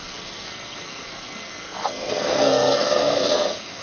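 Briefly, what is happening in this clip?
A person snoring.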